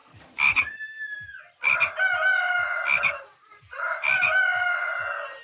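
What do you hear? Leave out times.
Roosters crowing.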